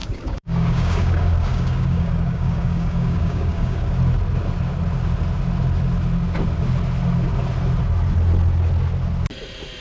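Mercury outboard motor running steadily, a loud low rumble. About nine and a half seconds in it cuts abruptly to a quieter, thinner steady whine.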